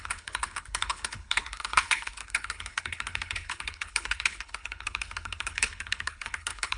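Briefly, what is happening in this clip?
Akko 3087 RF mechanical keyboard with Akko V3 Cream Blue switches being typed on steadily, a quick stream of key clicks with a few short pauses. The sound is loud and sharp, mostly the keycaps striking the switches as they bottom out.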